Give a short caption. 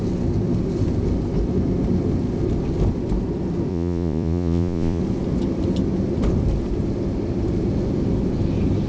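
Vehicle engine running steadily with road noise, heard from on board while moving: a low drone that holds an even pitch and level throughout.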